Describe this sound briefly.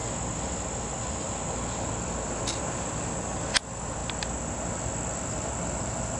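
Insects trilling steadily, one unbroken high-pitched tone over a rushing background.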